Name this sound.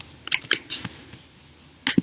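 handling noise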